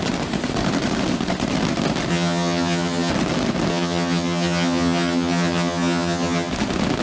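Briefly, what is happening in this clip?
Massed pyrotechnic rockets (voladores) exploding in a dense, unbroken barrage, the bangs running together into one continuous crackling rumble.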